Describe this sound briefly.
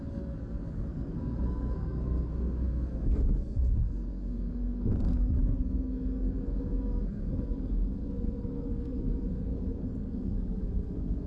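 Car engine and tyres heard from inside the car as it drives slowly, the engine note rising and falling with speed.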